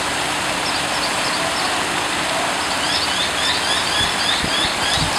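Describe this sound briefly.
Steady rush of water from a small waterfall.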